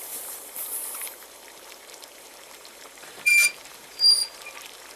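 Short squeaks from a child's tricycle as it is pedalled away, three of them in the second half, alternating between a high and a higher pitch.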